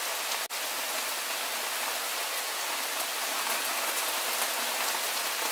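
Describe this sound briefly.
Steady rain.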